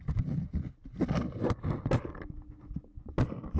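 Loud scraping and rustling of gear right against a small action camera's microphone, broken by irregular sharp knocks.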